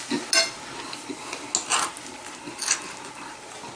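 A fork clinking and scraping against a dinner plate: one sharp clink about half a second in, then a few faint taps and scrapes.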